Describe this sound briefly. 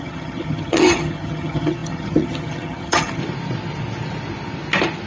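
Sharp clicks and knocks inside an open hematology analyzer over a low steady hum.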